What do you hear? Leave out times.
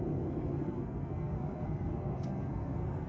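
Jet airliner cabin noise in flight: a steady, deep rushing of engine and airflow noise.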